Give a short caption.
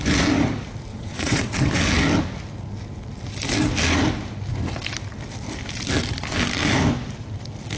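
Knife chopping a bunch of fresh coriander on a cutting board.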